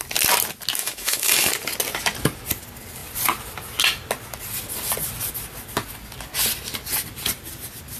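Foil wrapper of a Pokémon trading card booster pack crinkling and being torn open, in scattered sharp crackles and rustles that thin out toward the end.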